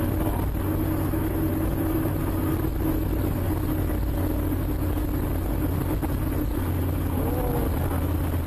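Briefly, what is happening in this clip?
Steady low rumble of a car driving at about 55 km/h, engine and tyre noise heard from inside the cabin through a dashcam.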